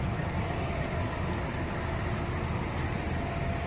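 Steady low mechanical rumble of a diesel locomotive engine idling, with a faint steady hum over it.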